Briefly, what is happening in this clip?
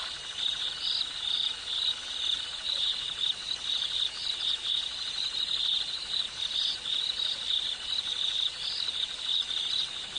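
Dense chorus of night crickets trilling without a break, a steady high-pitched shimmer that flickers slightly.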